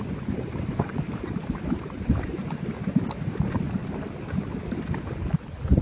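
Geothermal mud pot bubbling: thick gray mud popping with small bubbles, under steady wind rumble on the microphone. Louder rumbling bursts come near the end.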